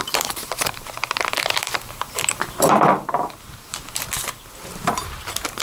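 Small clear plastic bag crinkling and rustling as hands handle and open a packet of new hose clamps, with a louder rustle about two and a half seconds in.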